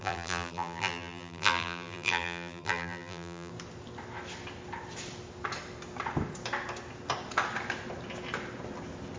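Sharp metallic clinks and ticks of steel bolts and a socket ratchet as motorcycle gas-tank mounting bolts are put back in, at irregular spacing, with a quicker run of ratchet clicks about six and a half seconds in.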